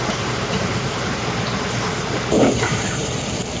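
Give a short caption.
Chicken drumsticks sizzling in hot fat in a stainless steel frying pan.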